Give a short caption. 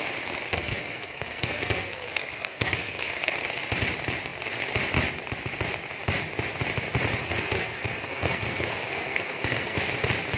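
Fireworks display: a dense, continuous crackling and popping of firecrackers and aerial shells bursting overhead, with frequent sharper bangs.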